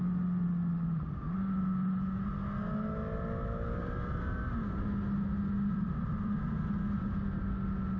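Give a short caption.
Motorcycle engine running steadily at cruising speed under a dense rush of wind and road noise.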